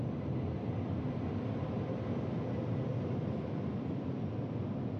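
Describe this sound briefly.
Rhaetian Railway train with panoramic cars rolling past along the platform, a steady loud rumble of wheels on rails.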